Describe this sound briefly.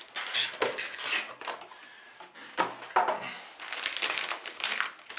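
Crinkling and rustling of a plastic anti-static bag being handled and opened with both hands, a long run of irregular crackles.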